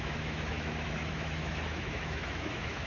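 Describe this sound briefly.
A shallow creek running over rocks: a steady rush of water with no let-up.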